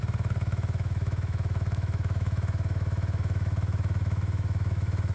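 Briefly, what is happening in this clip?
Garden tractor engine running steadily at an even speed, a constant low hum, with a couple of faint clicks.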